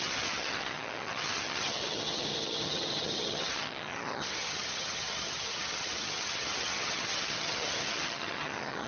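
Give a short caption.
Raw XOR noise output of a Hexinverter Jupiter Storm cosmic noise oscillator, a dense hiss whose tone sweeps as its oscillator pitch knobs are turned by hand.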